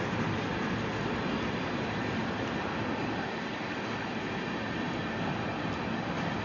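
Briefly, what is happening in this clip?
Freight train of tank cars and covered hopper cars rolling past.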